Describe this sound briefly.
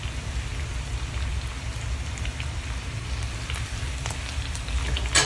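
Sliced onions and pork belly frying in a stainless steel wok, sizzling steadily while a wooden spatula stirs and scrapes them, with scattered knocks of the spatula on the pan.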